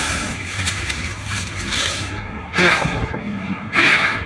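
A man breathing hard through his mouth and nose in several short, noisy gasps and sniffs into a paper towel, the strongest near the end. He is reeling from the burn of a habanero chicken sandwich.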